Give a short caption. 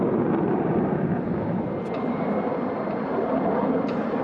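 Jet noise from the twin Klimov RD-33 turbofans of two MiG-29AS fighters climbing at high power, their engines trailing smoke.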